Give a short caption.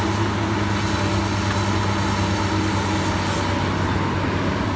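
Komatsu PC200 hydraulic excavator's diesel engine running steadily. A hum from the working hydraulics rises over it for two long stretches as the arm and bucket dig mud.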